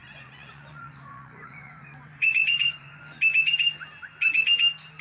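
High-pitched beeping that starts about halfway in: quick runs of about four short beeps at one steady pitch, repeating about once a second and very loud. A steady low hum runs underneath.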